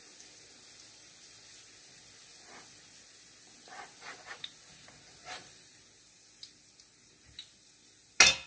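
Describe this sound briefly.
Okoy vegetable fritters shallow-frying in oil in a nonstick pan, a steady sizzle. A scatter of short clicks from the spatula and spoon working the fritters is heard.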